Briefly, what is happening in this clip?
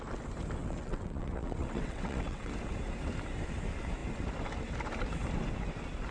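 Steady wind noise buffeting the microphone, with a heavy low rumble, as when a camera is carried along at speed.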